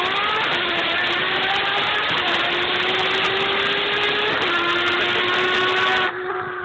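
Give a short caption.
Race car with a three-rotor Mazda 20B rotary engine accelerating hard.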